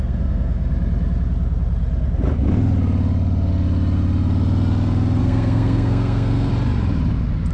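2021 Harley-Davidson Road Glide's Milwaukee-Eight 107 V-twin running under way. About three seconds in, the engine note grows stronger and climbs slowly under throttle, then falls away shortly before the end as the throttle is rolled off.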